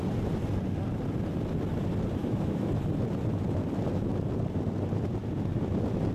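Boat running at speed across open water: a steady rush of wind on the microphone and water rushing past the hull, over a low engine drone.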